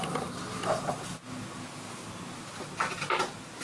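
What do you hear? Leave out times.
Handling noise from a plastic RC scale model being held and turned over: scattered light clicks, taps and short rustles.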